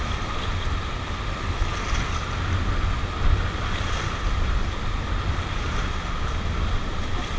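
River water rushing around an inflatable raft as the crew paddles forward, with wind rumbling on the microphone.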